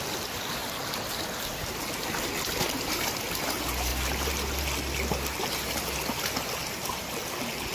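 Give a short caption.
Shallow creek flowing over a stony bed and through a pile of logs: a steady trickling rush of water.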